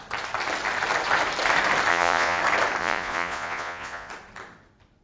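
Audience applauding: it starts just after the opening, swells, then dies away about four and a half seconds in.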